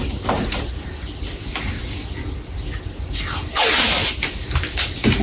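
Blue painter's tape pulled off the roll in two short noisy pulls, the first about four seconds in and the second near the end; before them, only faint handling.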